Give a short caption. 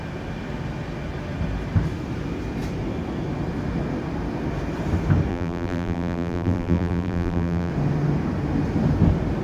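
Moscow metro train heard from inside the car, its running rumble growing steadily louder as it picks up speed after leaving the station.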